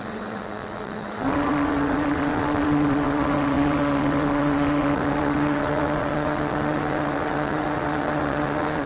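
Electric motor and propeller of an RC plane, heard from its onboard camera over wind noise: a steady hum that jumps up in pitch and loudness about a second in as the throttle opens. It holds there and drops back down near the end.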